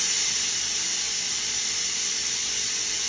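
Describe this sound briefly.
Laser cutter air assist switched on at its high setting.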